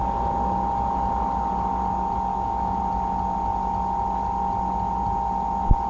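Steady electrical hum with a high steady whine, picked up on a webcam microphone, and one short low thump just before the end.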